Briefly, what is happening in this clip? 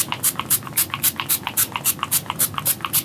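A few scattered clicks and taps as a plastic ink pad case is handled and pressed down.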